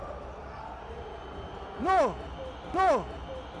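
Steady murmur of a stadium crowd, then a man shouts "No!" three times, about a second apart, each shout rising and falling in pitch.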